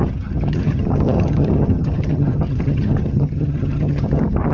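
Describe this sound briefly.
Heavy wind buffeting the action camera's microphone as a mountain bike rides fast down a rough singletrack, with frequent knocks and rattles from the bike over the stony trail.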